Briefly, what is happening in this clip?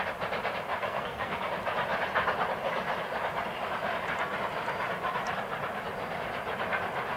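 Narrow-gauge steam locomotive working hard up a steep 4 percent grade with a heavy freight train, exhaust and steam mixed with the rumble and clatter of the cars' wheels.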